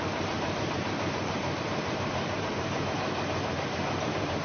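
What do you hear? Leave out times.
Sawmill saw running steadily while cutting a trembesi (rain tree) log, a dense, even machine noise with no pauses.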